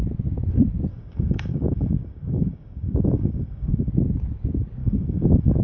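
Footsteps on a muddy track, a dull thud about twice a second, with jacket fabric rubbing over a phone microphone carried in a chest pocket. One sharp click comes about one and a half seconds in.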